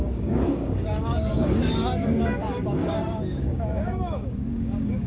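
Lamborghini Huracán's V10 running at low revs as the car rolls off, with a steady low engine note under many voices talking.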